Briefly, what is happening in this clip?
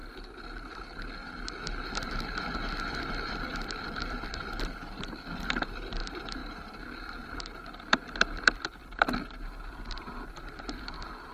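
Mountain bike rolling down a dirt forest singletrack.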